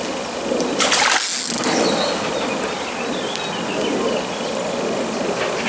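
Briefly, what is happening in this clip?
Water sloshing as a hooked barbel is played close to the bank.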